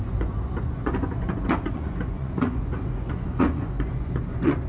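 Fireworks going off without a break: a dense crackle over a steady low rumble, with four louder bangs about a second apart.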